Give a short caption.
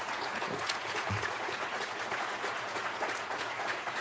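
Audience applauding, a dense, steady clapping that keeps an even level throughout.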